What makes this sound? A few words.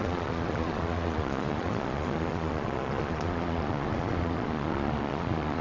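rushing water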